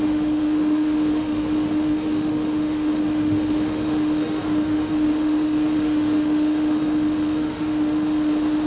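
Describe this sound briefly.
Jet airliner engines running with a steady hum.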